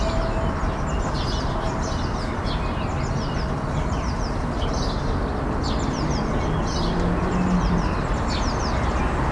straßenatmo, vogelgesang, straßenbahn, autos
Baden-Württemberg, Deutschland